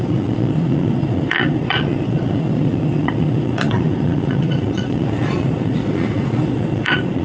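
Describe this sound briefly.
A spatula clinking against a glass mixing bowl while scooping thick melted chocolate mixture.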